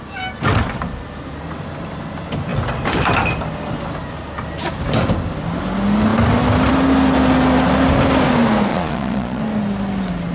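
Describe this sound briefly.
Mack LR front-loader garbage truck with a natural-gas engine driving between stops.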